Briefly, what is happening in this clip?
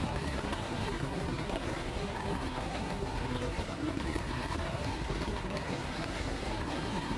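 Onboard a 10S electric RC offshore race boat running at speed: a steady rush of water spray and wind over a high motor whine that wavers up and down with throttle.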